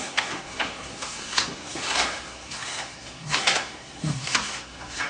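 Sheets of paper rustling as they are handled and leafed through, a string of short dry crackles.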